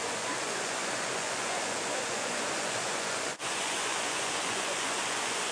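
Loud, steady rushing noise like fast-flowing water, with no pitch or rhythm. It cuts out for an instant a little past halfway, then carries on unchanged.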